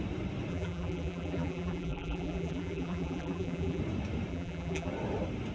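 Steady engine and road noise of a moving bus, heard from inside its cabin, with a brief click about four and a half seconds in.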